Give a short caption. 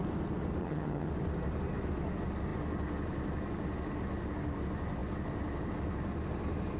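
Machinery of a PET staple-fibre nonwoven geotextile production line running: a loud, steady mechanical drone with several held tones.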